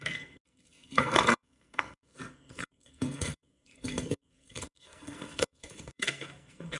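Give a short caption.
Candy jars being handled on a table: plastic lids twisted and pulled off and glass and plastic clinking, in a string of short clatters.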